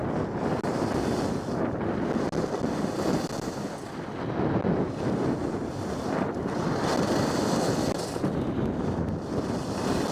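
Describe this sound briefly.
Skis running on groomed snow with wind rushing over the microphone of a camera worn by the skier.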